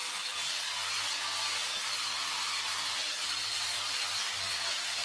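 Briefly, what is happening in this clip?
Corded electric sander running steadily while sanding a cast aluminium motorcycle wheel's spokes, a constant hiss of abrasive on metal over a thin motor whine, scuffing off oxidation to prepare the wheel for paint.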